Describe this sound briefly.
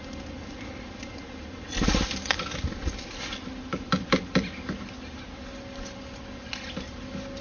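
Birds pecking and cracking sunflower seeds at a terracotta seed saucer: blue jay and northern cardinal. The sound is scattered clicks and crackles that come in clusters.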